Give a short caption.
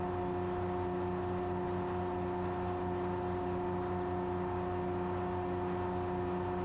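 1953 Detroit Diesel 3-71 two-stroke three-cylinder diesel power unit running at a steady, unchanging speed.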